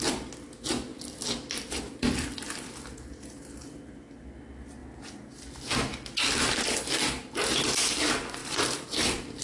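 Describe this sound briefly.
Hands kneading and pressing a thick, glossy red slime with small beads mixed in, making sticky clicks and crackling pops in irregular flurries.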